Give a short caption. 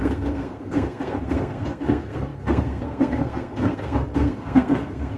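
Front-loading washing machine in its wash cycle: the drum turns with a steady motor hum while the wet clothes and water slosh and flop inside with irregular soft thuds.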